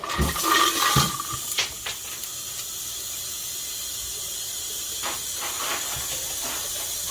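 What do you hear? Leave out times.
Kitchen faucet running a steady stream into a plastic water bottle packed with ice.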